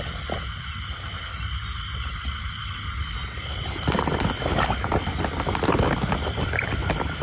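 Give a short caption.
Steady night chorus of frogs and insects over a flooded rice field.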